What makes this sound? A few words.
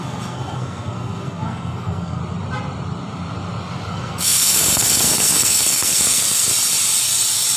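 compressed air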